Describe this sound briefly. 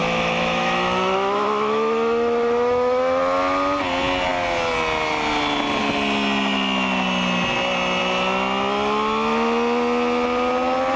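Sport motorcycle engine running at speed on a track lap, heard from a camera on the bike.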